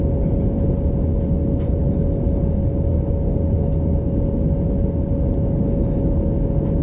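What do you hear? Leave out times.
Steady cabin noise inside an Airbus A319 airliner in flight: a constant rumble of engines and airflow, with a steady high hum running through it.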